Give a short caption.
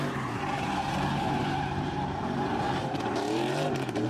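Two pickup trucks doing tandem burnout donuts: engines revving up and down over and over, with the spinning rear tyres squealing and skidding on the asphalt.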